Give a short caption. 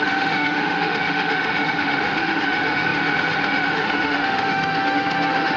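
Electric dough kneader (stand mixer) running, its spiral dough hook working bread dough in a metal bowl: a steady motor whine with a fast, fine rattle.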